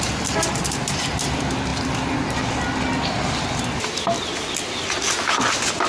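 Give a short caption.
Rustling of a cast net on dry leaves as fish are picked out of it.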